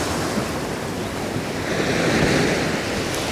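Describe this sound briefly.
Sea waves breaking on a beach: a steady wash of surf.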